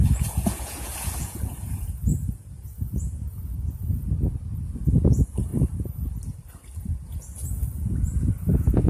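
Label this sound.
swimming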